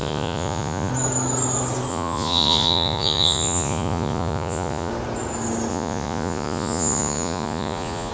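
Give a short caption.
Forest ambience with birds chirping and calling on and off.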